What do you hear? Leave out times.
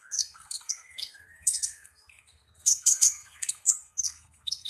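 Male purple-throated sunbird (kolibri ninja, Leptocoma sperata) singing a fast, continuous string of high, harsh chips, rattles and short whistled notes. These are the rapid rough phrases that bird keepers call "tembakan kasar".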